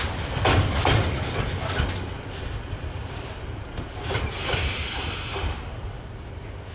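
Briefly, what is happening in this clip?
Container wagons of a long freight train rolling past, with a low rumble and repeated sharp clicks of the wheels over rail joints.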